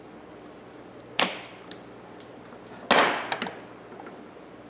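Two sharp snips of shears cutting through thick heat shrink tubing, about a second and a half apart, the second one louder, followed by a few light clicks.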